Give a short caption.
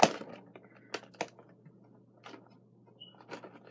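A cardboard and plastic collector's box being opened by hand: irregular clicks, taps and short scrapes.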